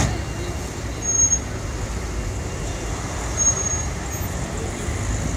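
City street traffic: a steady low rumble of cars and engines, with a sharp click just after the start and two brief high squeaks.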